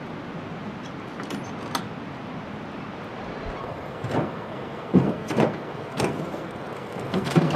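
Knocks, clicks and short creaks of a wooden barn's doors being opened and handled: two sharp clicks early, then a string of louder knocks from about halfway on, over a steady rushing background.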